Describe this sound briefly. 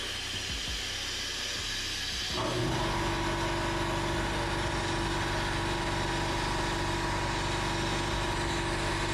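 Blast cabinet gun spraying abrasive media onto an intake balance tube.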